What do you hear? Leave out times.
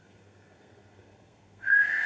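A person whistling to call a dog.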